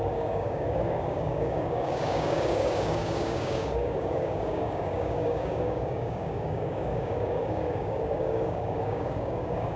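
Dirt late model race cars' V8 engines running at speed as the field circles the track: a steady engine drone, with a brighter hiss laid over it from about one and a half to three and a half seconds in.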